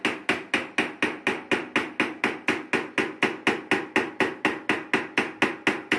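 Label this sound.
hammer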